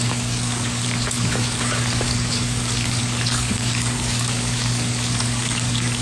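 Pork slices and king mushrooms sizzling on an electric raclette grill plate: a faint, steady hiss dotted with small crackles and pops, over a steady low hum.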